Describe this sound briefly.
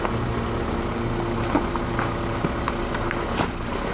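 A four-wheel-drive vehicle's engine running steadily at low revs while crawling off-road. Scattered sharp clicks and knocks from the tyres and underbody on rock are heard.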